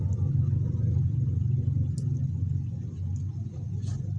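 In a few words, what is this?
machine hum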